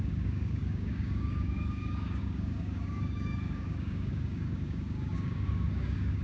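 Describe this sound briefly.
Steady low outdoor rumble.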